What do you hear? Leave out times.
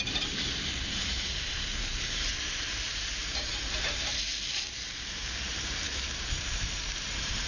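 Beef burgers sizzling in a hot, oiled cast iron grill skillet, a steady frying hiss with the odd clink of metal tongs as they are turned.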